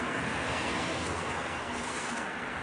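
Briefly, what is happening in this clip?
Road traffic: passing cars rise and fade as a broad rushing noise, several times over, with bubble wrap crinkling and rustling as it is pulled off a motorcycle.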